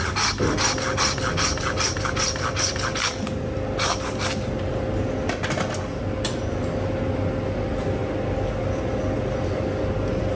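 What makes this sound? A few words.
bone saw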